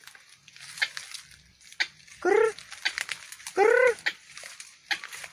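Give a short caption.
White-breasted waterhen calling.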